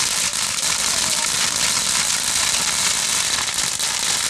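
Ground fountain firework spraying sparks with a loud, steady hiss and fine crackling.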